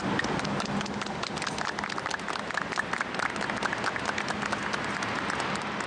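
A small group of people clapping by hand: many quick, overlapping claps that start about half a second in and thin out near the end.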